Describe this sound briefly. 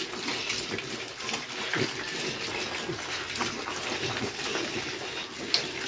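A group of weaned piglets eating feed off a concrete floor: many small, irregular chewing crunches and snuffles. They are eating heartily.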